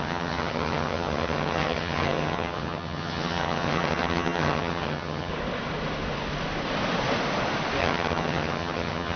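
Small Gulf waves washing onto the sand in a steady hiss, with wind buffeting the microphone.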